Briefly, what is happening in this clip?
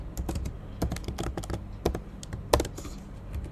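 Typing on a computer keyboard.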